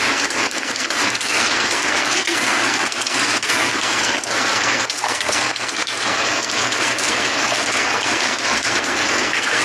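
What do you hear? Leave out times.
Hail mixed with rain pelting pavement and grass: a dense, steady patter crowded with sharp ticks from the falling hailstones.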